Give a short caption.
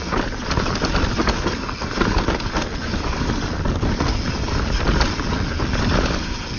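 Mountain bike rolling fast down a dry, rocky dirt trail: tyre noise over dirt and stones, with steady rattling from the bike, and wind buffeting the chest-mounted camera's microphone.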